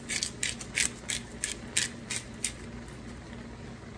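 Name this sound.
pepper grinder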